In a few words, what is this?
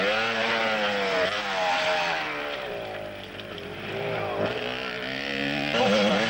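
motorcycle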